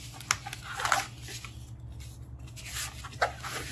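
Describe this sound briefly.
Handling noise as a soldering iron and its cord are worked out of the elastic straps of a fabric zip case: scattered rustles and scrapes of fabric, cable and plastic.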